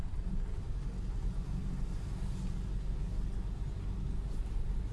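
Steady low engine and road rumble of a tour bus driving along a city street, heard from inside the cabin.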